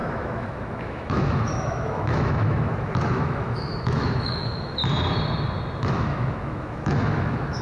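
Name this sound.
basketball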